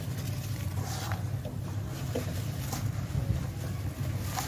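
Hands squishing and sloshing wet charcoal and sand-cement slurry in a plastic basin, with a few sharper wet splats as the paste is squeezed. A steady low rumble runs underneath.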